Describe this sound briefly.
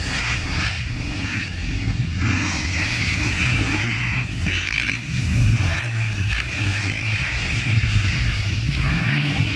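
Several motocross bikes on the track, their engines revving up and dropping back again and again as the riders accelerate, shift and brake through corners and jumps.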